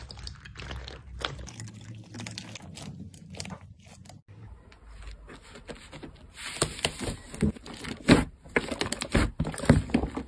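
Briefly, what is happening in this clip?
Hands squeezing, pressing and kneading slime, making rapid runs of small pops and crackles as air pockets burst.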